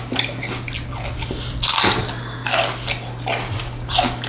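Raw celery stalks being bitten and chewed up close: a run of crisp crunches and crackles, the loudest bite about one and a half seconds in.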